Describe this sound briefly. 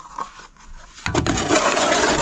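Irregular scraping, rubbing and knocking in uneven bursts, with many sharp clicks: hand work with hard materials.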